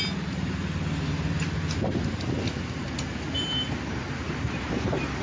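A motor vehicle engine running steadily in the background, stopping about one and a half seconds in, with scattered clinks of metal hand tools against a dismantled engine.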